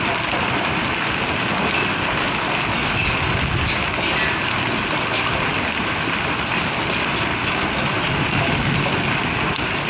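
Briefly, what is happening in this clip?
Hail falling hard: a steady, dense patter of hailstones hitting the ground, with scattered sharper clicks.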